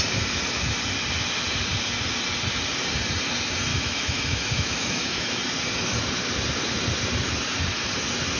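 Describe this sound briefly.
Glassworking bench torch burning with a steady hiss.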